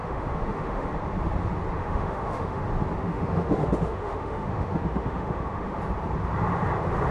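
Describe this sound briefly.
Indian Railways express train running on the rails: a steady rumble of wheels and coaches with a few louder clatters along the way.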